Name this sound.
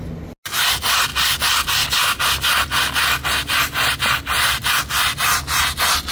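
scrubbing brush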